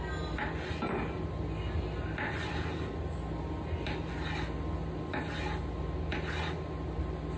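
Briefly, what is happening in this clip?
Kitchen knife slicing through zucchini and knocking on a bamboo cutting board.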